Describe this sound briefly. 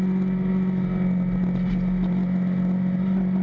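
Fiat Punto rally car's engine running hard under full throttle, heard from inside the stripped cockpit.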